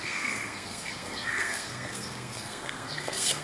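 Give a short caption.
Hand-eating sounds: fingers mixing rice and curry on a steel plate and chewing, with a few sharp clicks. A bird calls several times in the background.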